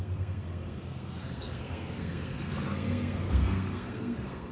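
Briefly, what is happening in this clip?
UPS delivery truck driving past and jolting over bumps in the road: a low rumble that builds.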